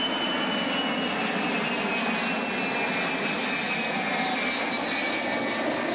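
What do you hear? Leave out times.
Four-engined jet airliner passing low overhead on approach: a steady, loud engine roar with a high whine that slowly falls in pitch as it goes by.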